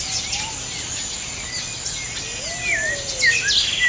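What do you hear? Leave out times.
Tropical forest birds calling: many short, sharp rising chirps and whistled notes from several birds, with a few lower rising-and-falling whistles now and then, over a steady high hiss.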